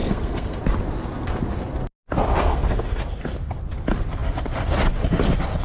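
Footsteps crunching on a rocky, gravelly trail at walking pace, over a steady low rumble. The sound drops out completely for a moment about one and a half seconds in.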